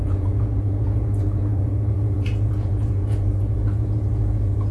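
Soft wet chewing and small mouth clicks of someone eating a spicy Thai salad, a few at a time, over a steady low hum.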